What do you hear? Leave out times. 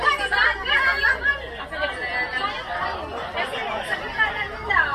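Indistinct chatter of several voices talking over one another, continuing throughout.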